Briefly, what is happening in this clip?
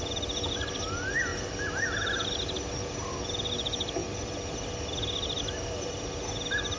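Night chorus of insects and frogs at a waterhole.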